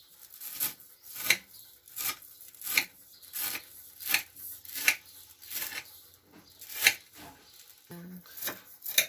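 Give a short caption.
A knife sawing through a tray of crisp baked kadayıf.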